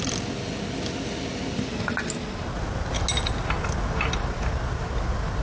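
A few scattered metal clinks and knocks from tools and engine parts being handled: one sharp knock about one and a half seconds in, then a short ringing clink about a second later and a couple of lighter taps.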